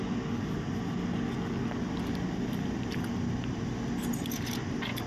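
Steady low background hum, with a few faint light clicks about four to five seconds in.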